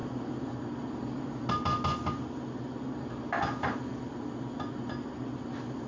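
A metal spoon clinking against a tin can and a glass blender jar as the can is scraped out. There is a quick run of about four clinks, one with a short metallic ring, about two seconds in. A couple more clinks follow a second and a half later, then a few faint taps.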